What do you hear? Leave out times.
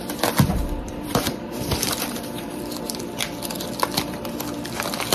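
Plastic packaging crinkling and rustling as small bags of diamond-painting drills and a plastic-wrapped rolled canvas are handled, with scattered taps and clicks.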